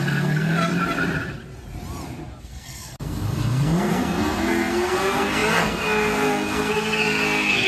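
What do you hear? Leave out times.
Chevrolet C10 pickups doing burnouts.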